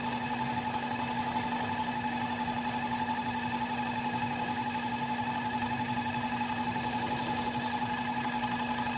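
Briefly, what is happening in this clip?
Motorised line spooler spinning a large conventional fishing reel as 80-pound braided line winds onto it: a steady motor whine over a low hum.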